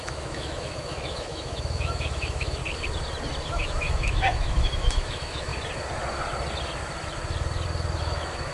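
Open-field ambience: wind rumbling and buffeting on the microphone in gusts, with scattered short bird chirps.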